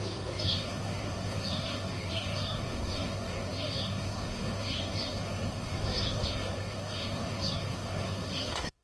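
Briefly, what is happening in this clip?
Small birds chirping over and over, short high calls in quick clusters, over a steady low hum.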